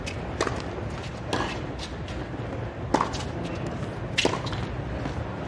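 Tennis ball struck by rackets in a hard-court rally that opens with a serve: a string of sharp pops spaced about one to one and a half seconds apart, over a steady low crowd hum.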